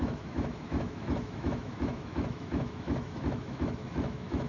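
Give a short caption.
Sheet-metal stamping press running continuously while punching motor-core laminations.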